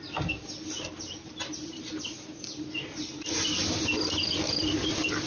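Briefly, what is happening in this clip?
Small birds chirping rapidly and without pause, with scattered rustles and clicks, over a steady low hum.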